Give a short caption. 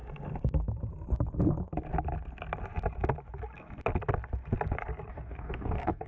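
Muffled underwater-camera sound beneath the ice: water rumbling and swishing with irregular knocks and clicks as a hooked pike moves on the line close to the lens.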